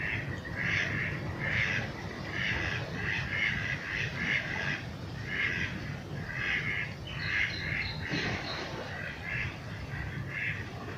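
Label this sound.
bird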